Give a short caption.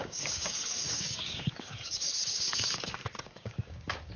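Dogs scuffling over a rat among tyres and loose boards.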